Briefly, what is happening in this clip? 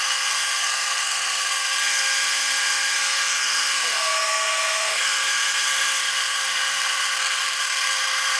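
Engine-driven welding machine running steadily.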